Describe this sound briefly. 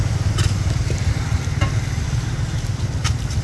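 Steady low rumble and hiss of outdoor background noise, with a handful of sharp clicks spread through it.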